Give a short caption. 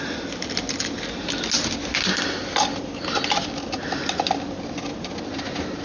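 Scattered light clicks and taps of kitchen utensils and containers being handled while measuring and mixing baking ingredients.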